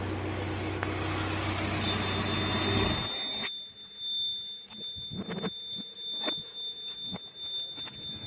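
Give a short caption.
Backhoe loader's diesel engine working on a site, its pitch rising and falling.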